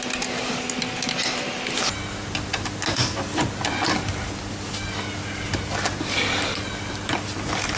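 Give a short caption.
Ratchet wrench clicking and metal clinks as the clutch is bolted back together on a motorcycle engine.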